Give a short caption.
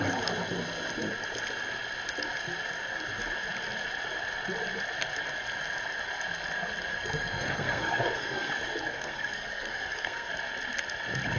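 Steady hum made of several held tones.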